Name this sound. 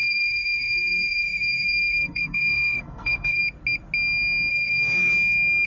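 multimeter beeper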